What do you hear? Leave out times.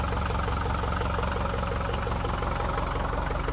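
The Lovol 504 tractor's diesel engine idling steadily and faintly.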